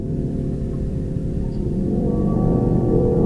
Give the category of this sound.
Soundscapes > Other